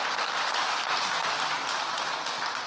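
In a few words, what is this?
applause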